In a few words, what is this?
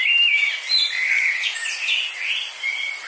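birds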